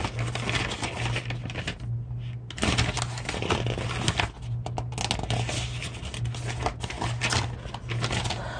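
Paper rustling and crinkling as sheets and pages are handled and leafed through, in irregular scratchy strokes, over a faint steady low hum.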